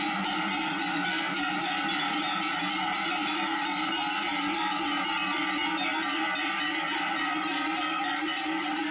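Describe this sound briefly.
Many cowbells on a walking herd of cattle, ringing together steadily without a break.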